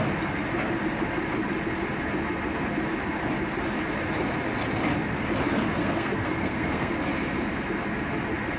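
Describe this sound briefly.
Caterpillar 375 L hydraulic excavator working a rock face: its diesel engine runs steadily under load while the bucket rips and scrapes into the rock, with occasional knocks of rock cracking and breaking.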